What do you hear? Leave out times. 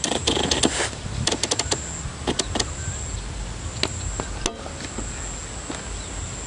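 Open-field ambience.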